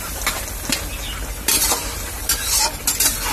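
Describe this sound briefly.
A metal spatula scraping and clacking against a metal wok as a thick curry is stirred, with the food sizzling underneath.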